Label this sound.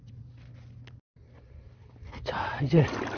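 washing peanuts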